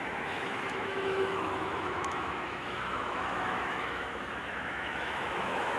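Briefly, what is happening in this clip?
Steady rushing noise of wind on the microphone and road traffic, heard from a bicycle climbing beside a highway.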